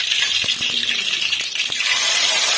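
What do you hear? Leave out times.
Hot mustard oil sizzling in a metal kadai.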